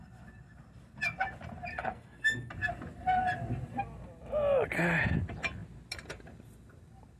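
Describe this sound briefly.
Steel lug wrench clinking and knocking on the lug nuts of an alloy car wheel as the nuts are tightened.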